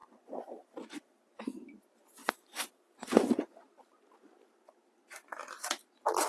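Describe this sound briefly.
Outer bracts being peeled by hand off a banana blossom: irregular short snaps and tearing sounds.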